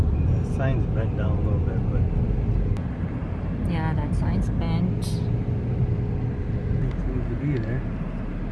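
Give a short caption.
A car driving slowly, heard from inside the cabin: a low rumble of engine and tyres.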